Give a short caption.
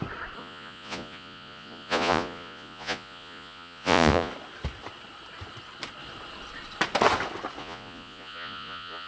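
A steady, high-pitched outdoor chorus of calling insects runs throughout.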